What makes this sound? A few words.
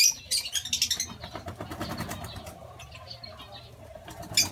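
lovebird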